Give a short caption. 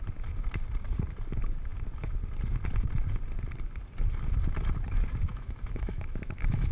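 Mountain bike riding fast over a rough dirt singletrack: tyres rumbling on the dirt, with the chain and frame rattling and knocking over bumps and roots, and wind on the microphone.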